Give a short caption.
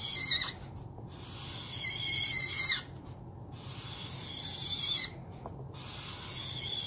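Black Zongii alcohol marker's felt chisel tip dragged in long strokes across paper, squeaking.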